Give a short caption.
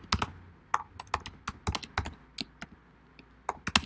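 Typing on a computer keyboard: irregular bursts of keystrokes separated by short pauses, as text is entered into form fields.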